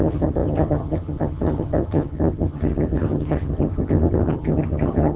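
Domestic cat eating from a bowl: faint, quick, irregular chewing and licking clicks.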